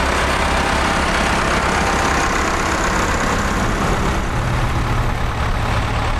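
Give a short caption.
Diesel engines of vintage tractors, a Massey Ferguson and Ford 5000s, running at low speed as they pass one after another in a line. The engine sound is steady throughout.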